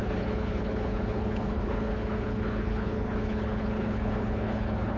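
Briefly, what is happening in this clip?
Steady drone of ship diesel engines from a harbour tug and a tall ship under way.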